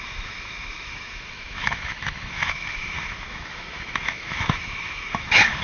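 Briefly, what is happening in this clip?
Steady rush of a small waterfall pouring into a pond.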